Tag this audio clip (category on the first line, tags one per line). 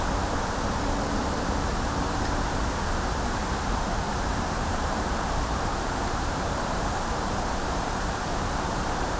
Soundscapes > Nature
alice-holt-forest
meadow
natural-soundscape
raspberry-pi